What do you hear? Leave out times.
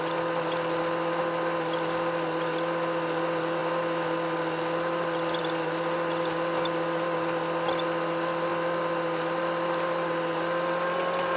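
Massey Ferguson 265 tractor's three-cylinder diesel engine running at steady working revs while driving the mounted Taral 400 sprayer during spraying.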